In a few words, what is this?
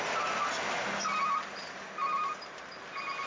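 truck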